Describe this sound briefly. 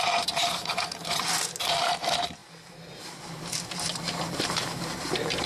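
A metal socket and long wrench clinking and scraping as they are fitted onto a nut under a car.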